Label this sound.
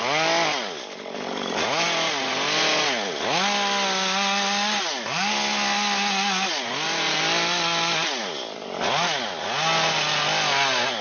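chainsaw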